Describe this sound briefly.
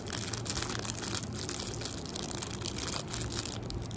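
Plastic packaging crinkling and tearing in bursts as a parcel is unwrapped and plastic-bagged hair claw clips are handled, over a low steady hum.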